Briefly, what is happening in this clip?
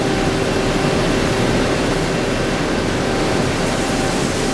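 Honor Seiki VL-66A vertical CNC lathe turning a brake drum: a steady machining noise with a constant whine of several held tones.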